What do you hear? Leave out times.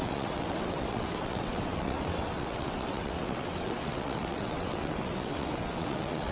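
Steady rushing of a muddy river in heavy flood, its fast current churning in standing waves.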